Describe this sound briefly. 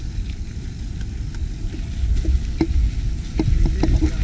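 Mountain bike riding over a rough dirt trail: a continuous low rumble and rattle from the tyres and frame, with frequent sharp knocks and clatters as the bike hits bumps.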